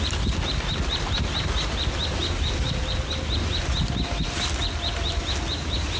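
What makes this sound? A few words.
animal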